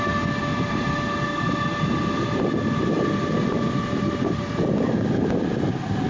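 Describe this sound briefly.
DB class 146 electric locomotive hauling a double-deck regional express: a steady high electrical whine over the rumble of wheels on rail, fading as the train moves away.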